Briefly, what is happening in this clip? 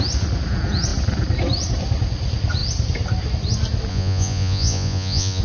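A macaque biting into a green mango.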